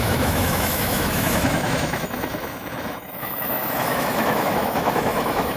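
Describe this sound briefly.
CSX intermodal freight cars rolling past on a curve: a continuous rumble of wheels on rail with clacking over the joints and high-pitched flange squeal.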